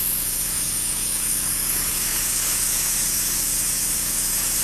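Handheld air-blowing tool switched on suddenly and running steadily, a loud rushing hiss of air over a low fast-fluttering motor hum, as it is worked against the neck feathers of a mounted duck.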